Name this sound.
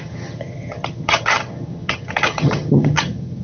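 Rubik's cube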